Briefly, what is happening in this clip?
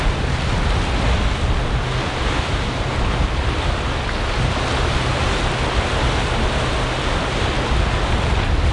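Wind buffeting the microphone over the wash of waves and a large motor yacht's wake, with the low, steady drone of the yacht's engines underneath.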